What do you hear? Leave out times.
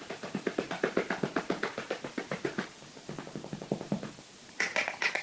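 A dog moving about on a hard wooden floor: runs of light clicking taps.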